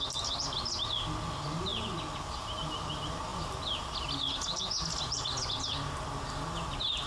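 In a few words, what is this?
songbird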